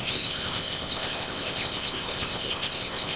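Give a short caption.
A flock of white-eyes (pleci) twittering together in a constant, dense chatter of many overlapping high, quick chirps. This is the flock call used as a lure to get caged white-eyes to start singing.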